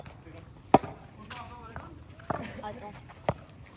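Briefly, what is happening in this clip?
Tennis ball being struck with a racket and bouncing on an asphalt road.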